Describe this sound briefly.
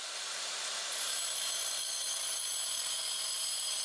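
Handheld angle grinder with a cutting disc running at full speed and cutting into a wall along a marked circle: a loud, steady high whine with grinding.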